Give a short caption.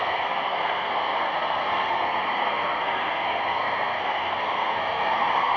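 Steady rushing noise, like a constant hiss, with no distinct events.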